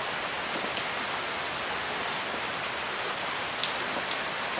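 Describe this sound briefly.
Medium rain falling steadily: an even hiss of many drops.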